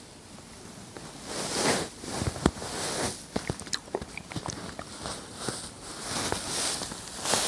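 Cotton candy being torn apart and squeezed by hand close to the microphone: swells of fine crackling rustle from the sugar floss, with scattered sharp clicks, loudest about two seconds in and near the end.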